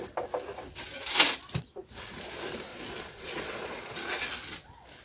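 Dry grain rustling and pattering as hands spread it in a shallow trough, with a sack being handled; the loudest rustle comes about a second in.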